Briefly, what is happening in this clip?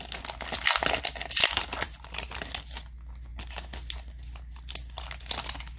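Foil wrapper of a Donruss football card pack being torn open and crinkled by hand.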